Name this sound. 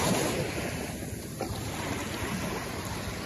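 ocean waves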